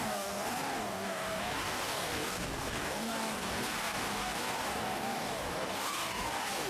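FPV racing quadcopter's brushless motors whining, the pitch rising and falling over and over as the throttle is worked through the course.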